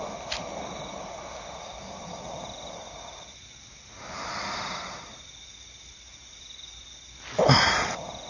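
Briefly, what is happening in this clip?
A man's hoarse, forceful breaths.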